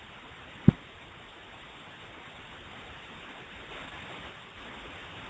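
Steady background hiss from the microphone, with one short thump about half a second in.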